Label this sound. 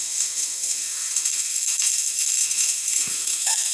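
frying food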